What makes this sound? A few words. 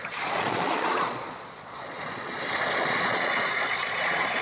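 waves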